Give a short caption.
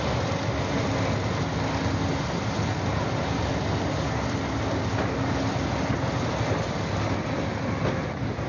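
Heavy diesel machinery running steadily.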